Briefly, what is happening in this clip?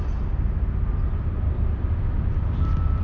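Wind rumbling on the microphone over a steady wash of distant road traffic.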